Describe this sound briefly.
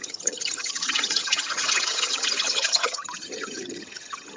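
Wine pouring and splashing as it is racked off its lees by hand, without a pump, in several long spells with short breaks between.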